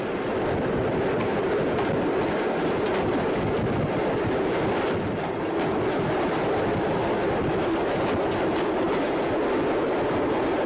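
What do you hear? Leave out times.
Steam-hauled passenger train running along the line, heard from a carriage at an open window: a steady, loud rolling noise of the train on the rails.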